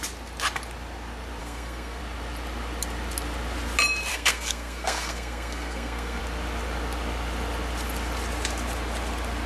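Light metallic clinks of pliers against the cotter pin and spindle nut on a front wheel hub, a couple of them ringing briefly about three and a half seconds in, over a steady hum.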